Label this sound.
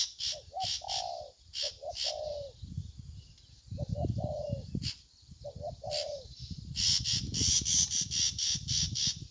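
dove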